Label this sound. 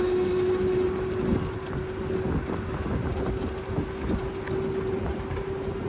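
wind noise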